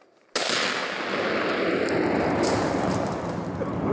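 A .30-06 rifle shot detonates a Tannerite binary explosive target: one sharp blast about half a second in, followed by a long echoing boom that carries on to the end.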